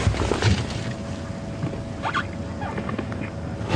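Lioness feeding on a buffalo carcass, with irregular tearing and chewing noises over a faint steady hum.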